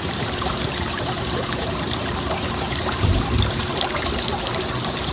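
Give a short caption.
Garden pond water trickling and bubbling steadily, fed by a small waterfall over stones and a bubbling inlet.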